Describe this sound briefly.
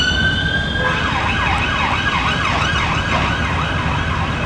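Police car siren switching between a slow rising-and-falling wail and a fast warbling yelp, over road traffic.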